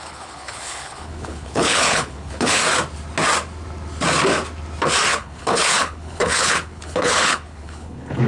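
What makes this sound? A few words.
scraping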